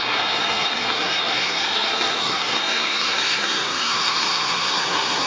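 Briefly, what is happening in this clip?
UPS Boeing 767-300ER freighter's twin turbofan engines passing close on final approach: a loud jet whine whose tones slowly fall in pitch, dropping to a quieter rumble as it lands.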